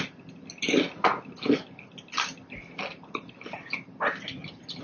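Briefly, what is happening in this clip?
Chewing chicken nachos close to the microphone.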